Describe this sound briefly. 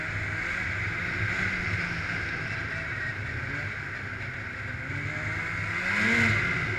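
Snowmobile engine running under way, its revs rising and falling in repeated surges as the throttle is worked.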